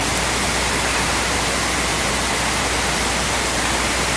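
Steady hiss with a low hum underneath: recording noise from a distant camera in a hall, with no other sound.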